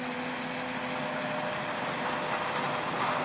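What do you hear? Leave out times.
Diesel farm machinery running in a harvested corn field.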